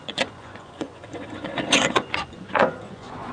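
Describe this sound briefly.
Tools and plastic and metal parts clicking, knocking and clinking on a workbench as a petrol brushcutter and a petrol chainsaw are taken apart: a screwdriver working, covers lifted off, nuts and parts set down. The knocks come irregularly.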